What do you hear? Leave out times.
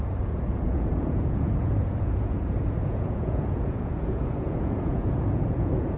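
Jet airliner climbing out after takeoff.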